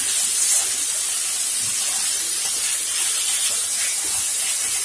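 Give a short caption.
Grated bottle gourd and sugar sizzling in a nonstick wok as a spatula stirs it: a steady hiss with scattered soft scrapes and taps of the spatula on the pan. The sugar is melting and drawing water out of the gourd, which is being stirred to cook it off.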